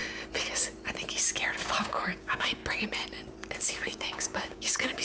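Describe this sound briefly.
A woman whispering close to the microphone in ASMR style.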